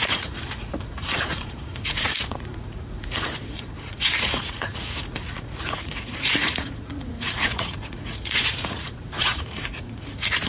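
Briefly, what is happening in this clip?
Pages of a thin paper album booklet being turned one after another.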